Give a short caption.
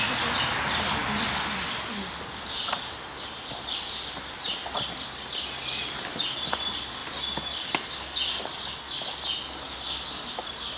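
Small birds chirping continuously in the trees, many short calls overlapping.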